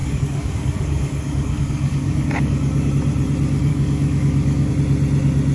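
1978 Chevrolet Monte Carlo's new 305 small-block V8 idling steadily through a dual Flowmaster two-chamber exhaust: an even, low, pulsing rumble.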